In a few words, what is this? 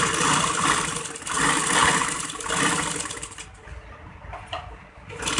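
sewing machine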